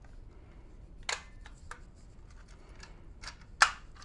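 Handling of a plastic fire alarm pull station: a handful of short, sharp clicks and snaps at irregular intervals, the loudest about four seconds in.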